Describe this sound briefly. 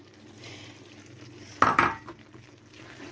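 Thick onion-tomato tarka sizzling quietly in a pan while a slotted wooden spatula stirs it.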